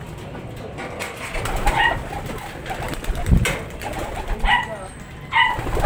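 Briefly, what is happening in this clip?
Pigeons in a loft.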